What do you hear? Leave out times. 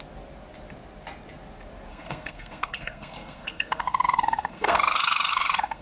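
Java sparrow singing: a few soft clicking notes.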